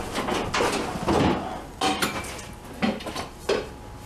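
A string of sharp knocks and clatters as a broom is shifted among hard shop clutter, the handle bumping against things.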